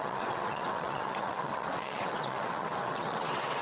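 A dog moving about in muddy grass: faint scattered clicks and scuffs of paws and nosing over a steady outdoor hiss, with a slightly louder knock just before the end.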